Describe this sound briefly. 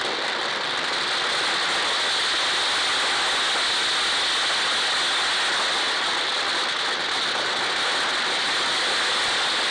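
Ground-level fireworks going off in a dense, unbroken barrage, the bangs so rapid that they merge into one steady, loud noise that swells and eases slightly.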